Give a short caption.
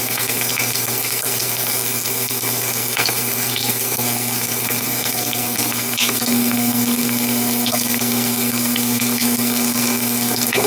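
Melted butter sizzling quietly in a frying pan, with many scattered small pops and crackles.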